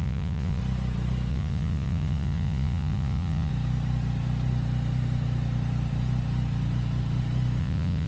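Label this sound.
motorcycle engine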